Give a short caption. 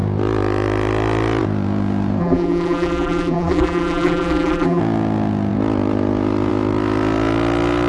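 Yamaha MT-15's single-cylinder four-stroke engine running through an aftermarket Akrapovic exhaust while ridden at speed, a loud exhaust note whose pitch rises and falls several times as the throttle is opened and rolled off.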